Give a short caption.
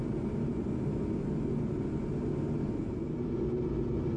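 Forced-air shop heater running.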